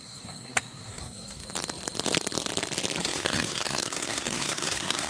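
Mori Magic Pots fountain firework (anar) catching. It is quiet apart from a single click for about two seconds, then it ignites and sprays sparks with a steady, dense crackling hiss.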